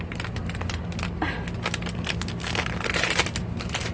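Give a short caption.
Plastic ice-cream bar wrapper crinkling as it is torn open by hand: a run of small crackles.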